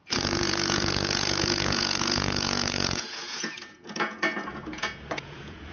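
Impact wrench hammering on a three-jaw gear puller's screw for about three seconds, drawing the bearing off an electric motor's rotor shaft. It stops suddenly, and the freed bearing and puller clatter down, followed by lighter metal clinks as the puller is handled.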